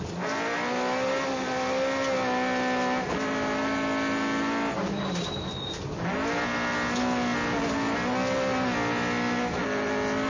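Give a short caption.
Rally car engine heard from inside the cabin, revving hard and climbing in pitch through the gears. There is a short drop at each gear change, and a few longer lifts off the throttle before it pulls again.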